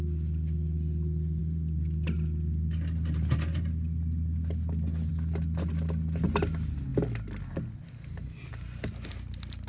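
A diesel engine of the machinery on site running steadily with a low hum, then winding down and dropping away about six and a half seconds in. Over it come scattered scuffs and knocks of boots and hands on the plastic pipe and dirt in the trench.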